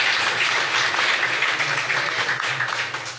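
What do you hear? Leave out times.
Audience applauding.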